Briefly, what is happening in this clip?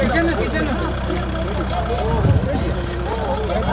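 Tractor's diesel engine running steadily at low revs, a constant low hum.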